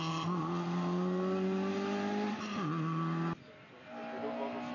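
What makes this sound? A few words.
rally car engine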